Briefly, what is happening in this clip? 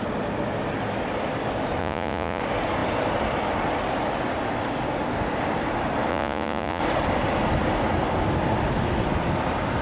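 Jet engines of a British Airways Airbus A350-1000, Rolls-Royce Trent XWBs, at approach power on final approach with gear down.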